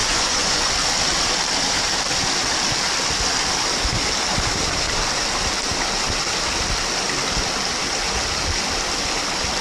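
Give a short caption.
A seasonal rocky stream in flow, its water rushing steadily over small cascades and into pools.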